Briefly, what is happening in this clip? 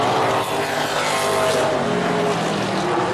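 A field of super late model stock cars racing on a short oval track, their V8 engines running hard.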